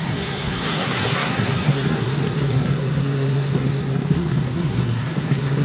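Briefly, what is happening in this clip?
Street traffic: motorcycle and car engines running and passing.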